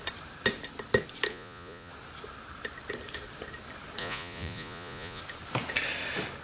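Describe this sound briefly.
Light metallic clicks and ticks at irregular intervals from a hook pick and tension wrench working the pins of a five-pin brass pin-tumbler lock cylinder during single-pin picking.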